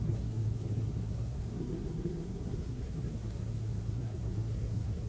Warren Landing Rd, Garrison, NY, USA - Tree hollow
The drone sound of an airplane captured inside of a tree hollow.